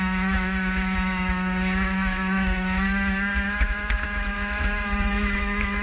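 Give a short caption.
Traxxas Spartan RC boat's electric motor running at speed on a 6S battery.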